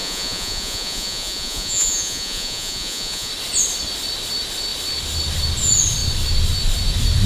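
Forest ambience: a steady high-pitched insect drone, with a short falling bird call repeated about every two seconds. From about four and a half seconds in, a low rumble swells up and becomes the loudest sound.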